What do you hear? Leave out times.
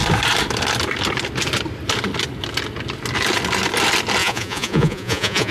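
Close handling noises: a busy run of clicks, clatter and crinkling of packaging.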